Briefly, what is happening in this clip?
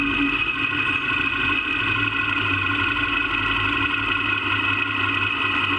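Motorcycle engine running steadily while riding along a road.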